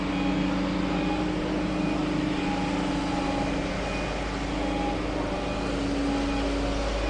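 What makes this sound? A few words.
truck engine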